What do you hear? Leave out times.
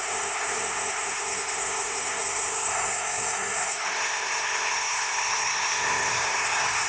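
Router spindle running at full speed while a single-flute end mill cuts 3.5 mm 6061 aluminum plate on a desktop CNC. A steady high whine that shifts in pitch a few times as the cut moves along.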